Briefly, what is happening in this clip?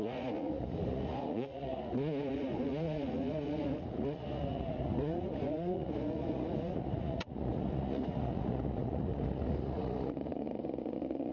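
Motocross bike engine at race pace, its pitch climbing and dropping again and again as the throttle is worked and gears change through turns and straights.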